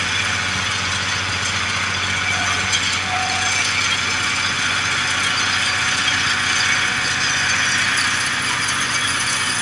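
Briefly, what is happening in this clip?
Engine of a 1962 Priestman Cub 5 crane running steadily with a few clanks.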